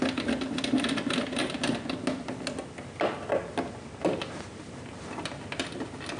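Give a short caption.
Motor cable connectors on a CNC plasma table's control box being unplugged, handled and plugged back in: a run of small clicks and rattles.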